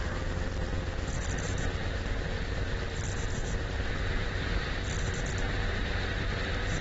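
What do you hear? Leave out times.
Yamaha XJ6 Diversion's 600 cc inline-four engine running at steady cruising speed, mixed with wind and road noise, heard from a camera mounted on the motorcycle.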